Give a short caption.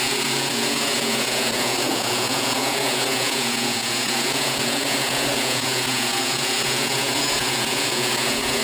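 DJI F450 quadcopter hovering: four electric motors and propellers whirring steadily, the pitch wavering slightly as the drone drifts up and down.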